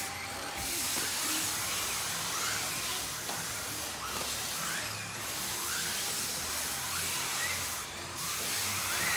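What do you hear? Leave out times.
Electric motor of a SWORKz S14-3 4WD RC buggy whining, its pitch rising and falling again and again as it accelerates and brakes, over a steady hiss.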